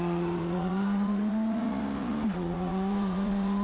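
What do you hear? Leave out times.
Mitjet 2L race car's engine heard from inside the cockpit, loud and continuous. Its pitch climbs slowly under throttle and sags off into corners.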